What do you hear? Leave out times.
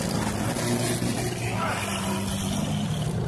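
Lamborghini supercar engines running at low revs as a convoy of the cars rolls slowly past, a steady low rumble.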